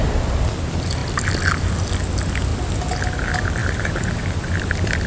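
Hot water faintly trickling as it is poured from a stainless steel camp pot with no pour spout into a wooden kuksa.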